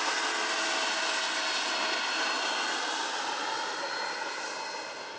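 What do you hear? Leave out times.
Turbine-powered Hughes 500E scale model helicopter flying past: a steady high turbine whine over rushing rotor noise.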